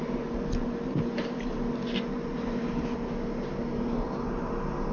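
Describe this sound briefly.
Steady mechanical hum with a few faint clicks scattered through it.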